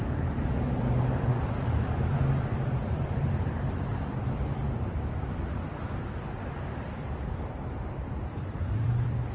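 Road traffic noise: a steady rumble of vehicles with a low engine hum that swells about half a second in and again near the end.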